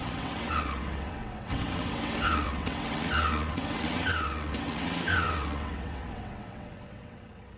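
Tractor diesel engine revved in about five short blips roughly a second apart, its pitch rising and falling with each, then dropping back and quieter near the end.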